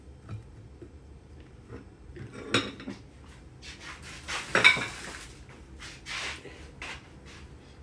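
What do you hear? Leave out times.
Plates and cutlery clinking and clattering on a kitchen counter as food is handled and plated.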